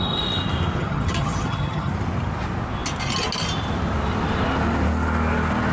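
Steady road traffic, with a vehicle engine swelling near the end, and a few sharp clinks of a steel ladle against steel pots and plates.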